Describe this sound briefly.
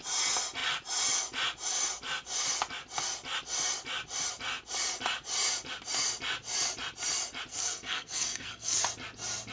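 Manual air pump inflating a vinyl swim ring through a hose.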